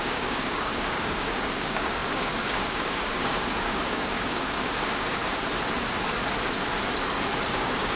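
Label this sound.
rain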